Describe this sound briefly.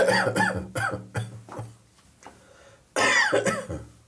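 A person coughing with morning catarrh.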